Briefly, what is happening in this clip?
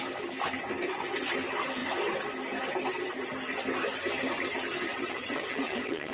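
Water pouring steadily from a wall tap into a basin, with splashing as clothes are rinsed by hand under the stream.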